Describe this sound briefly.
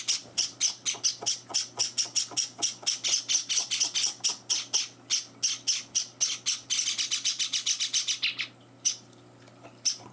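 Java sparrow chicks begging for food as they are hand-fed from a feeding tube.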